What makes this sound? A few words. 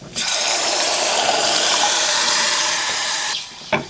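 sizzling sauce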